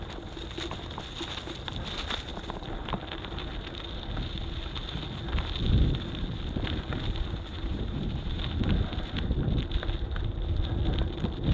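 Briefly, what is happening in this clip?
Wind buffeting the microphone during a bicycle ride, with a steady low rumble and frequent small clicks and knocks from the bike rolling over the road.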